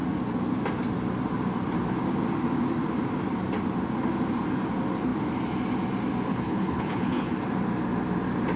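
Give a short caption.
JCB backhoe loader's diesel engine running steadily under digging work, with a few sharp knocks.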